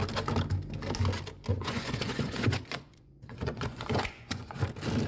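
Plastic food containers and produce bags clattering and rustling as they are moved around in refrigerator drawers: a quick, uneven run of clicks and knocks, with a short lull about two and a half seconds in.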